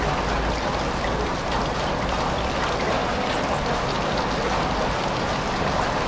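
Light rain falling steadily: an even hiss of rainfall with scattered small drop ticks.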